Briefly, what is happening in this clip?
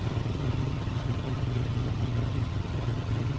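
Cessna 150's four-cylinder Continental O-200 engine and propeller droning steadily in flight, heard inside the cabin, with a deep even hum that holds constant at steady power.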